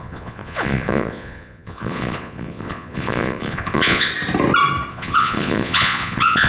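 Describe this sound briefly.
Staffordshire Bull Terrier puppy making many short excited whines and barks at her ball, mixed with knocks of the ball on the floor.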